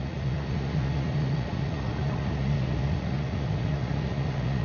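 Steady low mechanical hum under a constant hiss, unchanging throughout.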